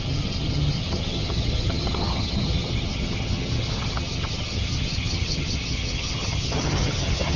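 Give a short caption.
A steady, high-pitched chorus of insects with a fine, rapid pulse, over the low rumble of a bicycle being ridden.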